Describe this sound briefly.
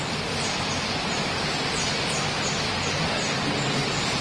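Steady background noise with a low hum.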